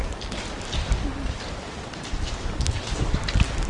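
Footsteps on damp, debris-strewn ground with irregular low thumps and a few sharp clicks, along with wind buffeting the camera microphone.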